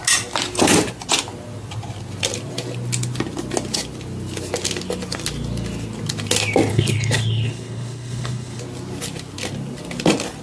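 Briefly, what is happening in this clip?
Thin PET bottle plastic crackling and clicking in irregular runs as cut pieces are handled and pressed together for hot-gluing.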